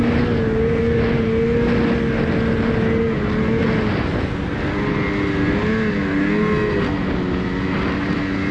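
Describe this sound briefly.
Snowmobile engine running hard at high, fairly steady revs, its pitch wavering with the throttle.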